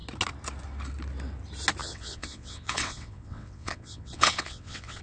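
Metal clicks, knocks and scrapes from a ring-pull tin of cat food as its lid is pulled off and the food is tipped and knocked out into a plastic tray. The loudest knock comes a little over four seconds in.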